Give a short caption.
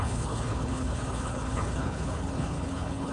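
Excavator's diesel engine running steadily under work, with a few short light knocks from the machine.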